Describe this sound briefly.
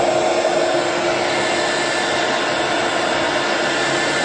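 Handheld craft heat tool (embossing heat gun) blowing hot air steadily over wet watercolour paint to dry it.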